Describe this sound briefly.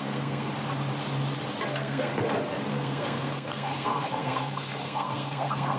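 Chicken pieces sizzling and bubbling in just-added hot water in a wok on a gas flame, with a steel ladle stirring and scraping round the pan, over a steady low hum.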